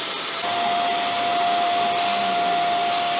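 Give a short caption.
Electric balloon pump used as a blower, running steadily.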